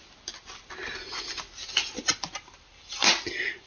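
Tarot cards being handled and drawn from a deck: faint rustling and small flicks of card stock, with one sharp click about three seconds in.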